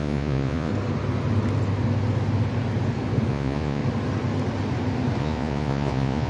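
A steady low rumble with a faint hum running through it.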